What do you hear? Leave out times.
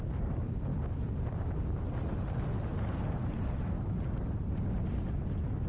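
Loud, steady wind rumble buffeting the microphone, a deep, even roar with no distinct events.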